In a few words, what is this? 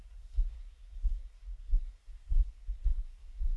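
footsteps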